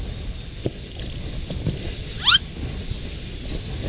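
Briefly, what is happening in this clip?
Wind buffeting the microphone with the low rumble of a dirt bike moving along a trail, with irregular low thumps throughout.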